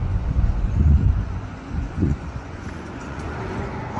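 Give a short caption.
Wind buffeting the microphone.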